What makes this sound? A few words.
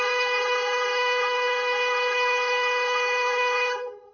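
car horn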